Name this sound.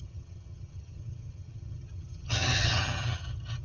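craft knife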